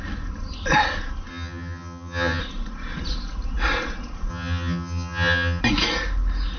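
A man's heavy breaths and strained exhalations, four of them about a second and a half apart, as he struggles to hold a hose fitting onto a water tank's outlet against the outflowing water.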